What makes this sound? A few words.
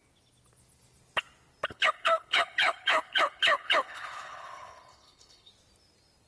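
turkey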